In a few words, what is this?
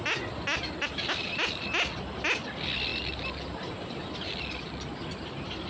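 heron chicks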